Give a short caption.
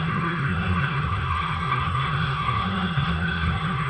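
Multirotor camera drone's motors and propellers whining steadily. As it comes down onto shingle, a few knocks are heard.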